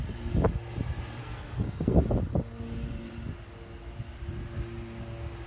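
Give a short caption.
Distant Short SC.7 Skyvan twin turboprop droning overhead, a steady hum that fades in and out, broken by several low buffeting thumps on the microphone.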